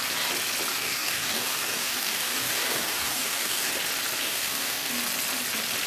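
Dakgalbi (spicy stir-fried chicken) sizzling in a large shallow pan, a steady frying hiss.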